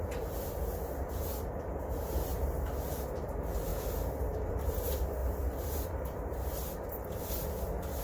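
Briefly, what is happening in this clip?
Brooms sweeping a concrete slab.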